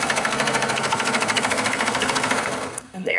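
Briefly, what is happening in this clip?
Baby Lock Accomplish 2 sewing machine running fast during free-motion quilting, a rapid, even stitch rhythm from the needle.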